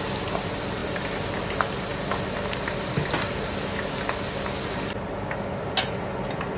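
Hot cooking oil sizzling in a non-stick wok on full flame, a steady hiss with scattered small pops from the frying okra. The hiss thins a little past halfway, and a single sharp click follows soon after.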